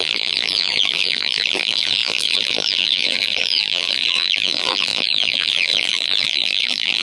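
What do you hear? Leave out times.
A flock of young desi chickens and chicks cheeping continuously, many high peeps overlapping into a steady chorus with the odd cluck.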